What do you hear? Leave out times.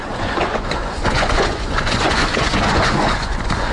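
Mountain bike riding fast over rough trail: tyres rumbling on dirt and rock, with many short clicks and knocks as the bike rattles, and a low rumble of wind buffeting the microphone.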